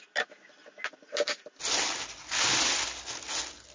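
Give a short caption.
Kitchen knife chopping a whole pollock into pieces on a wooden cutting board: a string of sharp knocks as the blade goes through the fish and strikes the board.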